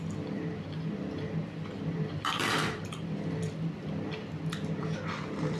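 Spoon and crockery clinking lightly as a meal is eaten at a table, with a louder rasping noise about half a second long a little before the middle, over a steady low hum.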